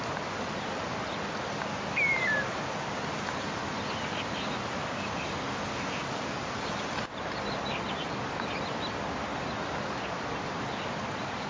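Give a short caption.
Outdoor ambience.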